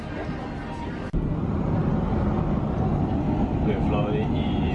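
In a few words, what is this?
airliner cabin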